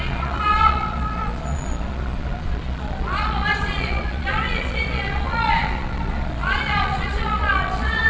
Protest marchers prepared to move to other government departments, Sony PCM D50 + Soundman OKM II